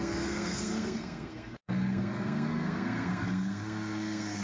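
A pulling truck's engine running loud, its pitch shifting up and down. The sound cuts out for an instant about two seconds in.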